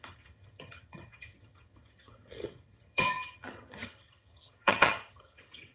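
Tableware clinking during a meal: chopsticks and spoons tapping and scraping against ceramic bowls, with soft chewing. There is one sharp, ringing clink about three seconds in, and a brief louder noise around five seconds in.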